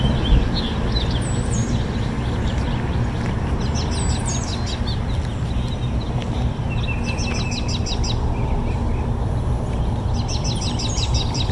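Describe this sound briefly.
Songbirds singing short trilled chirps again and again over faint outdoor background noise.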